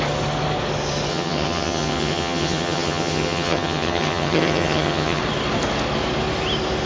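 Scania R440 timber truck's 13-litre straight-six engine running steadily while it powers the V-Kran crane's hydraulics. One sharp knock of wood about two-thirds of the way through as the grapple sets logs down on the trailer.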